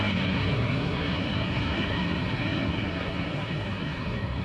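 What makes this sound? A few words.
background noise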